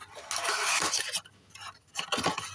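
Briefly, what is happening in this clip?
Cardboard face-wash carton and plastic-wrapped bottle being handled.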